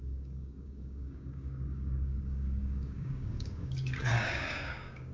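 Water splashing and running off a face lifted out of a glass bowl of water, a short rush about four seconds in, over a low steady hum.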